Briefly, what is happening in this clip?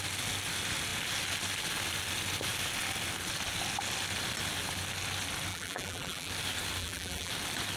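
Chopped onions sizzling steadily in hot oil in a frying pan on a portable gas stove, stirred with a metal turner that gives a few sharp taps and scrapes against the pan.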